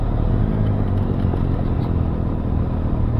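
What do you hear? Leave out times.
Benelli TRK 502 motorcycle engine running steadily at road speed, with wind rush on the microphone.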